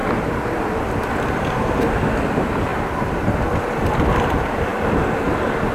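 Steady rumble of wind and road noise on a cycling action camera's microphone, with the low end buffeting irregularly, over the sound of city traffic.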